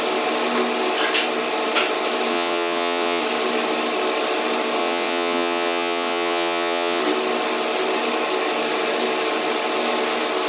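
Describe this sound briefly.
A steady machine hum made of several held low tones.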